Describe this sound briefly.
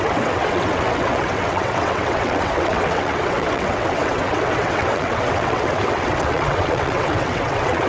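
Small trout stream running fast over rocks in a shallow riffle: a steady, even rushing and splashing of water.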